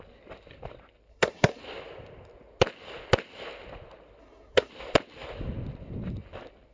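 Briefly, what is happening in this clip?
A handgun fired close to the microphone, more than twenty sharp shots, mostly in quick pairs with short gaps between strings, during a rapid-fire practical shooting stage.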